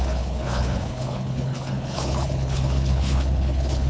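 A steady low mechanical hum runs throughout, with faint irregular footsteps on the ground.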